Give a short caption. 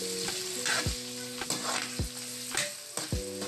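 A metal spatula scraping and knocking against a wok in repeated stir-fry strokes, over the steady sizzle of pork, garlic and onion frying in oil.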